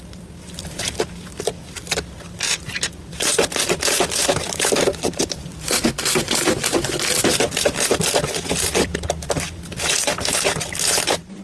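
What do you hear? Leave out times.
Hands pressing and kneading slime.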